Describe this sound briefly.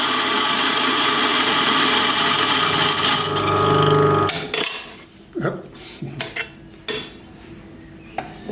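Faema MPN flat-burr coffee grinder grinding a 10-gram single dose of beans.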